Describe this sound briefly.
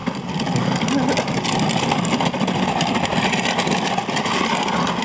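Ride-on toy truck converted to RC, driven by a 2150kv brushless electric motor.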